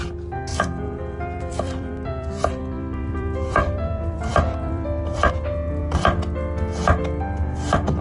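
Chef's knife chopping on a wooden cutting board, one even chop a little under every second. The chops are soft at first and become sharp and loud from about three and a half seconds in, as it dices a cucumber.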